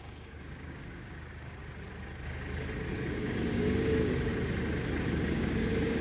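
Off-road vehicle's engine running, getting louder about two and a half seconds in and then holding steady.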